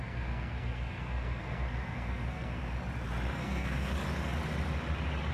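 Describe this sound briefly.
A train passing behind the trees.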